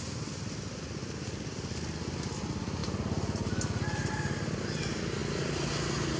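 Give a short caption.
Steady outdoor background rumble and hiss with no single clear source.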